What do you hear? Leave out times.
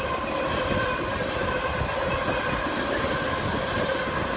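Empty freight tank cars rolling past on steel wheels: a steady rumble of wheels on rail with a continuous high ringing squeal, and now and then a sharper clack over the rail joints.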